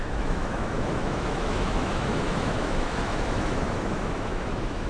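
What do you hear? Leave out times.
Sea waves washing steadily, with birds calling in three bouts of wavering cries.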